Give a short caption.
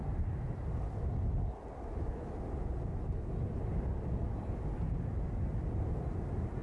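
Boeing 747-400M's four General Electric CF6-80C2 turbofans at takeoff thrust: a loud, heavy low rumble as the airliner lifts off and climbs away.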